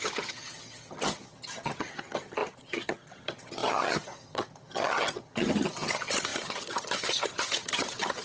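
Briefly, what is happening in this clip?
Clear plastic wrapping being torn off trading-card boxes and crumpled, with a foil-wrapped card pack handled: a continuous crackly crinkling broken by frequent sharp rustles and tears.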